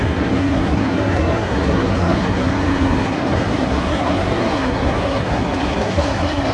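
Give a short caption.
A freight train rolling past: a steady loud rumble and clatter of steel wheels on rail, with clicks over the rail joints and a little wheel squeal.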